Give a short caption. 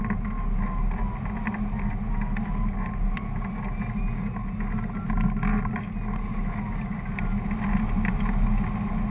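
Rushing airflow buffeting the microphone of a camera on a hang glider in flight, steady with gusty surges. A faint beeping tone rises and falls in pitch over it, from a flight variometer reporting climb and sink.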